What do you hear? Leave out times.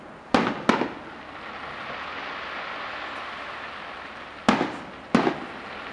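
Aerial fireworks shells bursting.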